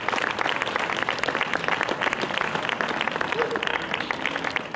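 Audience applauding: many hands clapping in a dense patter that eases a little near the end.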